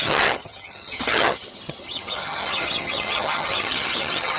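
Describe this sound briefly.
Fiber laser cutting machine cutting sheet steel, its cutting head's gas jet making a loud, high-pitched hiss.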